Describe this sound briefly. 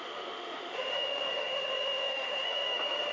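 Cordless drill driving the crank of a ceiling-mounted cable hoist, winding in the cable to lift a vehicle hardtop.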